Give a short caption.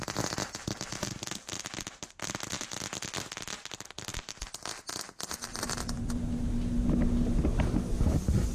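Red cannon fuse burning after laser ignition: a dense, fast, irregular crackle as it spits sparks.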